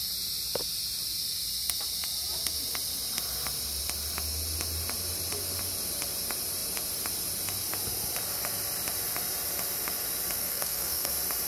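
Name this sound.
TIG welding arc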